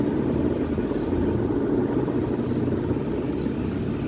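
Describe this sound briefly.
Steady low rumbling background noise.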